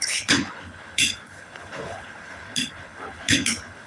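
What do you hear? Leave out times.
Metal forks clinking and scraping against ceramic plates as noodles are twirled and lifted: a scattering of sharp, irregular clinks.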